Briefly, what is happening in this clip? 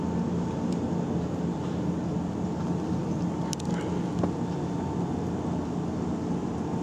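Yoro Railway 620 series electric train at a standstill or crawl in the depot, its on-board equipment humming steadily.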